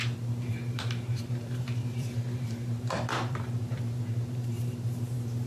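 Soft handling sounds of dental floss and its small plastic dispenser, with a few faint clicks and a louder brief rustle about three seconds in, over a steady low hum.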